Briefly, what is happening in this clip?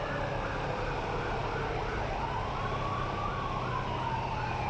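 Several emergency sirens sounding together.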